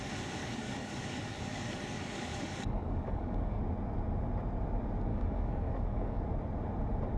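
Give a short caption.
Steady road noise from a car driving on a snow-covered highway: a continuous rush of tyres and wind.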